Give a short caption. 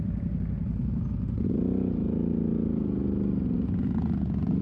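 ATV engine running with its revs rising and falling as it is ridden.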